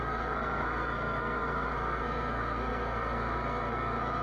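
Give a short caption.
Cub Cadet garden tractor engine running steadily at a constant speed.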